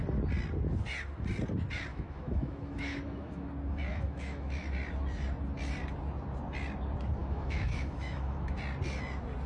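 Birds cawing over and over, short harsh calls several times a second, over a low steady rumble.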